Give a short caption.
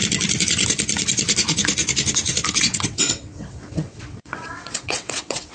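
Food-prep handling sounds at a table.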